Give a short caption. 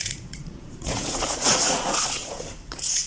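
Zeolite granules being added by hand from a plastic sack into a plastic mixing bowl of potting mix, clattering in several separate bursts, with the plastic bag crinkling.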